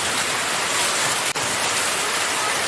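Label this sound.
rain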